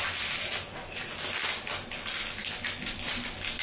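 Crinkly plastic lollipop wrapper being picked at and pulled open by hand, a run of irregular crackles.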